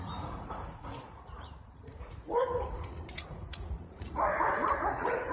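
A dog barking: a single bark about two and a half seconds in, then a quick run of barks near the end, with a few sharp clicks in between.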